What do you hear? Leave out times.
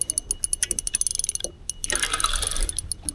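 Spinning reel cranked on a steady retrieve: a fast, fine ticking whir from the reel's gears.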